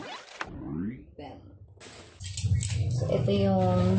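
A long cardboard box being handled, with rustling and scraping for about the first second and a half, then a few light knocks. A woman starts speaking near the end.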